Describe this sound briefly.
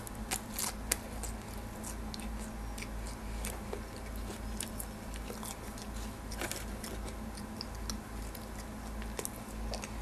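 Close-miked eating of stuffed garlic bread: biting and chewing, with crunching from the crust and many small wet mouth clicks throughout. A steady low hum runs underneath.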